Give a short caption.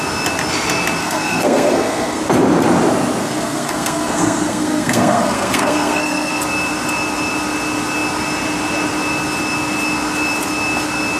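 Guillotine paper cutting machine running with a steady hum and a thin high whine.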